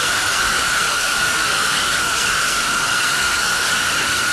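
Sorting-algorithm visualizer's audio running an Improved Bogo Sort at millions of array accesses, blurred into a loud, harsh, unchanging hiss with a steady high-pitched tone running through it.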